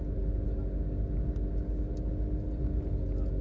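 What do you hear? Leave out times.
Car engine and road rumble heard from inside the cabin.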